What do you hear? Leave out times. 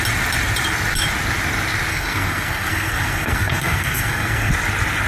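Fish-sauce glaze with minced garlic sizzling and bubbling in a hot frying pan: a steady frying hiss.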